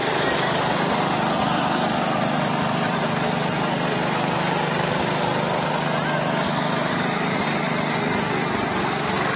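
Massey Ferguson garden tractor's small engine running steadily under load as the tractor drives.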